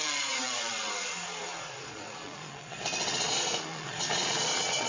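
Kawasaki Ninja 150 two-stroke drag-bike engine, with an expansion-chamber exhaust, being revved while stationary on its first tuning run. The revs fall away slowly over the first three seconds, then the throttle is blipped sharply about three seconds in and again about a second later.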